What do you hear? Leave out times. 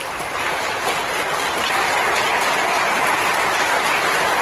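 Concert audience applauding.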